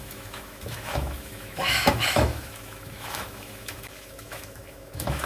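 Plastic spatula stirring and tossing sauced penne in a non-stick frying pan: wet scraping and soft clatter in several short bursts.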